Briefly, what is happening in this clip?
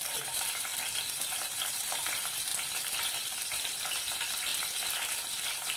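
Dried red chillies frying in hot oil in an aluminium pan: a steady sizzle full of small crackles.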